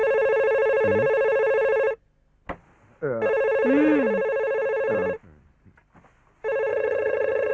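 Landline telephone ringing: three rings of about two seconds each with short gaps between, the third cut short near the end as the handset is lifted.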